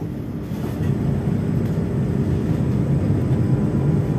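Z 20500-series (Z2N) double-deck electric multiple unit standing at a platform, its onboard equipment running with a steady low hum and rumble and a few faint held tones.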